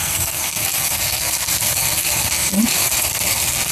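Masala-coated brinjal (eggplant) slices shallow-frying in oil in a pan: a faint, steady sizzle with light crackling, the slices nearly done.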